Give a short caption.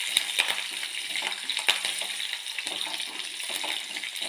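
Garlic, green chillies and dried red chillies sizzling and crackling in hot oil in a pot while being stirred, a steady hiss with many small pops.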